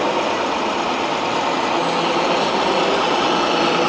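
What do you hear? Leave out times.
Radio-controlled scale model trucks and construction machines working, with steady truck-like engine sound and a dense mechanical running noise.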